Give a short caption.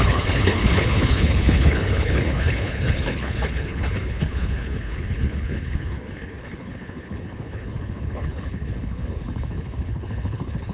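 Railroad speeders (small track motorcars) rolling along the rails, their small engines running and steel wheels clicking over the rail joints.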